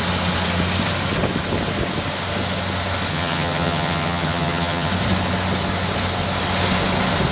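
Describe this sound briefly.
Kubota DC60 combine harvester running steadily under load as it cuts and threshes lodged rice, a continuous diesel engine hum with the machine's working noise.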